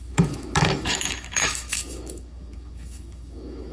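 A handful of sharp, light metallic clicks and taps in the first two seconds, loudest about one and a half seconds in: tweezers and small steel watch parts being handled and set down on the bench mat during strip-down of a watch movement. Soft handling rustle follows.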